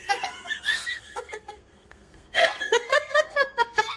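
A young girl laughing: giggles, a short pause, then, about two and a half seconds in, a louder burst of rapid laughter in quick pulses, about five or six a second.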